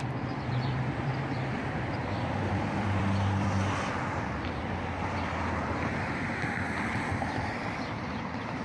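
Passing road traffic: a car's engine and tyres, with a low engine hum that swells about two and a half to three and a half seconds in and then fades into a steady traffic noise.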